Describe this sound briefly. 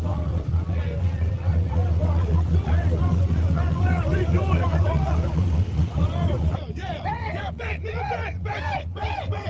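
A car engine idling with a steady low rumble under a crowd of men talking over one another.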